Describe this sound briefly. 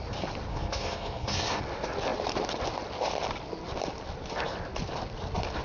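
Footsteps crunching and rustling through dry fallen leaves on a forest floor, step after step at a walking pace.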